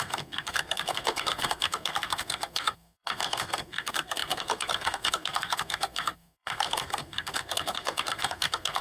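Rapid computer-keyboard typing: a quick, even run of keystroke clicks that stops briefly about three seconds in and again about six and a half seconds in.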